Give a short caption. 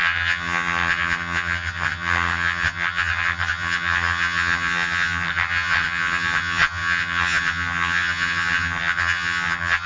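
Snowmobile engine running and pulling through powder snow, heard close up from a camera on the hood, its low end rising and falling with the throttle. A steady rattle of unknown cause runs over it.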